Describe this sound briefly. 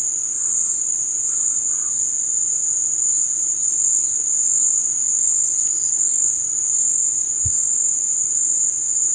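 Chorus of crickets: a steady, high-pitched trill that never breaks.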